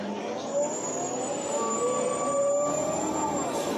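City bus under way, its drivetrain whining in several tones that rise and fall in pitch over road noise. A thin high whistle runs from about a second in until just before the end.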